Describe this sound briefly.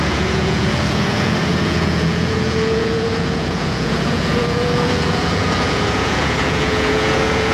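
Cabin sound of a 1993 Sanos S215 city bus with a MAN D2866UH six-cylinder diesel and ZF Ecomat automatic.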